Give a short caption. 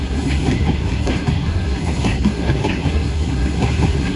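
Freight train of open gondola wagons rolling past close by, a steady rumble of wheels on rail.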